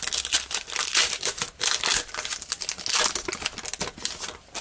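A 2019-20 Optic basketball card pack's wrapper being torn open and crinkled by hand, a run of sharp crackling rustles, loudest about a second in and again around two and three seconds in.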